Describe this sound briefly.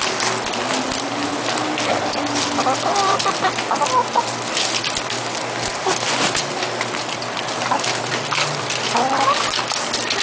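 Backyard chickens clucking and giving short calls, over many small clicks and rustles.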